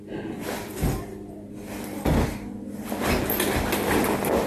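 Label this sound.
clothing rustle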